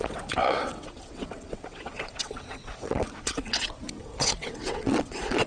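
A person chewing and biting while eating yukgaejang cup noodles, with irregular sharp mouth clicks and smacks.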